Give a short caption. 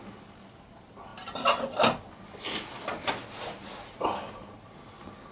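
Camping cookware being handled: scraping and rustling with light clinks of an aluminium pot and lid, in two irregular spells of activity.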